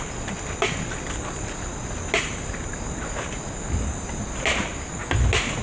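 Sharp, isolated cracks every second or two, with several close together near the end, typical of a feeding animal crunching whole corn kernels. There is a low dull thump near the end and a faint steady high hiss throughout.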